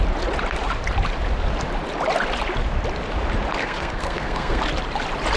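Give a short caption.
Kayak being paddled across choppy lake water: steady lapping and splashing of small waves against the hull and paddle, with wind.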